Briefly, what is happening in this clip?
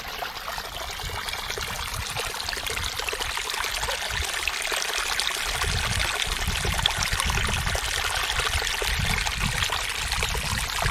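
Irrigation water from a flooded rice paddy running and splashing steadily over a stone lip into the drainage ditch.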